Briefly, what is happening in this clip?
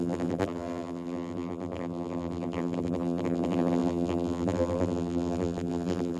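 A vehicle engine running and building up as the vehicle drives along a road, heard from on board.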